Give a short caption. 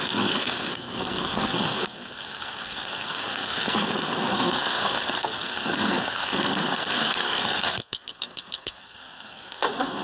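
Steak tips sizzling on a gas grill: a steady frying hiss.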